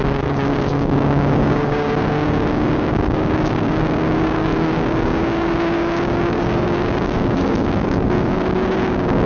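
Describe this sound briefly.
In-car sound of a VW Golf GTI MkII rally car driven hard on a gravel stage: the engine runs at high revs, its note stepping up and dipping a few times with gear changes and lifts, over a steady rush of gravel and wind noise.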